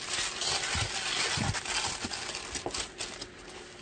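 Plastic packaging crinkling and rustling as it is handled and pulled off a box, with a single thump about one and a half seconds in; it dies down in the last second.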